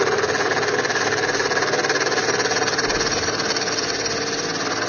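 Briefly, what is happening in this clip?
CNC milling machine running, its spindle and cutter milling lead.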